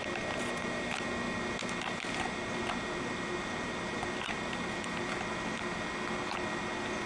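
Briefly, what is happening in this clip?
Steady electrical hum and faint whine of a computer, with irregular sharp clicks scattered over it.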